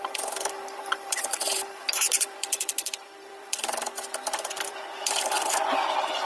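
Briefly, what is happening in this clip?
Chef's knife chopping soft avocado flesh on a wooden cutting board: light scattered knife taps against the board.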